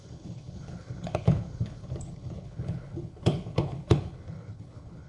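Hand screwdriver driving a screw into the plastic wall plate of an in-wall power relocation kit: a run of irregular light clicks and taps, the sharpest of them a little past halfway.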